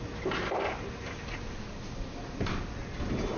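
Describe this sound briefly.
Half a dozen short, sharp knocks and clunks at irregular intervals.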